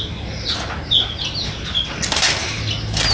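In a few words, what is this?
Java sparrow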